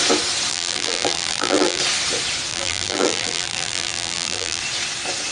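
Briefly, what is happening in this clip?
Chopped onions and spice powders frying in oil in a metal kadai, sizzling steadily.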